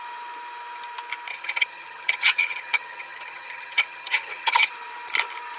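Sharp clicks and knocks of small tools and a circuit board being handled on a workbench mat, a few early on and a denser, louder run in the second half, over a faint steady high-pitched whine.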